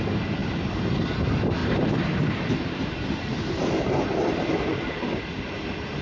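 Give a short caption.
CRRC CKD8G diesel-electric locomotive running as it passes.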